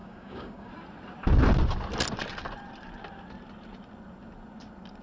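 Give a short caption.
Vehicle collision picked up by a dash camera.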